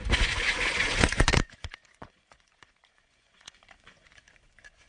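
Phone recording of a violent crash: a loud roaring rush full of rapid clattering impacts that cuts off abruptly a little under two seconds in. After that come only faint scattered ticks and rustles, as the phone lies in vegetation.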